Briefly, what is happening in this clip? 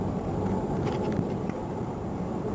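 Steady hum of city outdoor noise, like distant traffic.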